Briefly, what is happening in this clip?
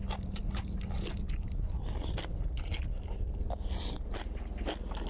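Close-miked mukbang eating: crunchy chewing of food, with many short clicks and scrapes of utensils, over a steady low rumble.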